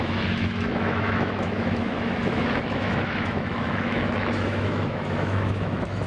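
Rolls-Royce Merlin V12 piston engines of an Avro Lancaster bomber (four engines) and a de Havilland Mosquito (two engines) flying past together in formation: a steady, deep propeller drone.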